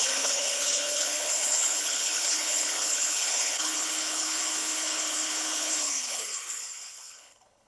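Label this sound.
hand mixer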